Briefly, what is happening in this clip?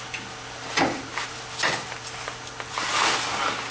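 A combination wrench clinking and scraping on an 18 mm steering-rack mounting bolt as it is fitted and worked by hand, a few scattered metallic clicks.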